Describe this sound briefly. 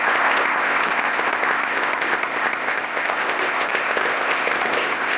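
Audience applauding.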